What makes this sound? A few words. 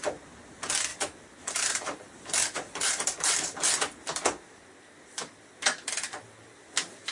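ratchet wrench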